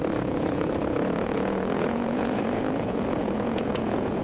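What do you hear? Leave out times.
Dirt bike engine running hard, its pitch rising and falling with throttle and gear changes, over a steady rush of wind noise on the microphone.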